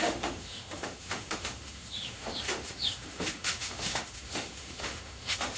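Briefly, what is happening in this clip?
Scattered small plastic clicks and taps as the stock switch is pushed out of a motor scooter's plastic handlebar switch housing. A few short, high bird chirps sound in the background.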